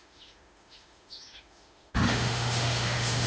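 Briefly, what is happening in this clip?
Beef, sausages and fish-cake skewers sizzling on a foil-lined grill plate, with a steady low hum and occasional clicks of metal tongs.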